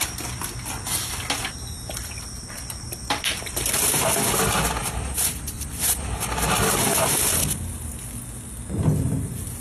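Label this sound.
sizzling meat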